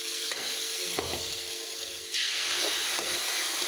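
A hot ghee tadka of browned onions sizzling as it meets the kadhi, with a light scrape of the pan. The sizzle grows louder a little over two seconds in.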